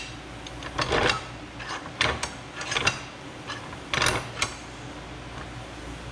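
Bench vise being wound closed on a braided PTFE AN hose fitting: about six short metallic scrapes and clunks from the vise screw and handle, over a steady low hum.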